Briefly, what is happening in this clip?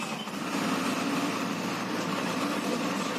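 State-transport bus's diesel engine running and tyre noise, heard from inside the bus while it drives along the road. The engine's hum changes pitch a few times.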